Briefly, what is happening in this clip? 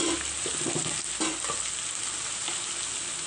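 Sliced onions and green chillies sizzling in hot coconut oil in an aluminium kadai.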